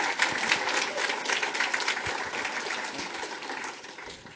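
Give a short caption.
Small group applauding.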